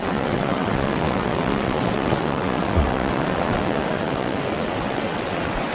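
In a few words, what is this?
river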